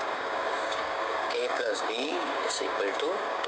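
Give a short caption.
A person's voice speaking a few words at times over a steady hiss of recording noise.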